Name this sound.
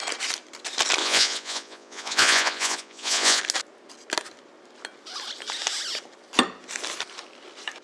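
parchment paper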